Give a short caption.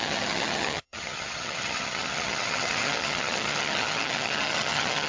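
Rough sea and wind: a steady rushing noise of surf and wind.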